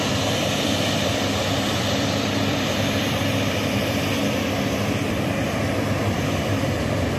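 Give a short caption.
Steady jet engine noise from a Boeing 737-800 taxiing at idle, mixed with a steady hiss and a low, even hum from the water cannon salute's fire tenders and spray.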